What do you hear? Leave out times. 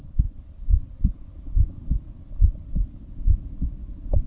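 A human heartbeat recorded close up: low thumps repeating in a steady, even rhythm, over a faint steady hum.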